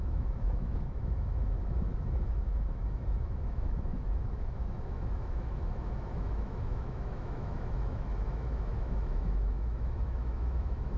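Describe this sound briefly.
A car driving along a city street: a steady low rumble of road and engine noise.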